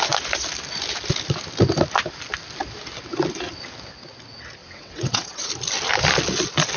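Footsteps and rustling through dense grass and brush, with scattered short clicks and brushing sounds of leaves. The sound cuts off suddenly near the end.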